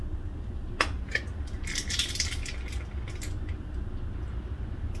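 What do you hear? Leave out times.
Mostly near silence with a few faint plastic clicks and taps from handling a squeeze bottle of caramel sauce.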